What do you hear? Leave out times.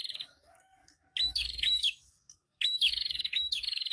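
A prenjak calling in a fast, harsh chatter of rapidly repeated notes. It comes in long bouts broken by a few short pauses.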